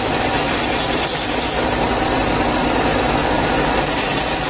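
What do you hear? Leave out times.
Bench-top belt sander running steadily, with two spells of hissing as a plasma-cut steel wrench is pressed against the moving belt to clean up its edges.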